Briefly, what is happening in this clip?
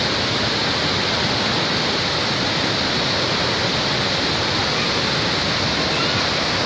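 Multi-tiered waterfall cascading over terraced rock, a steady, unbroken rush of falling water.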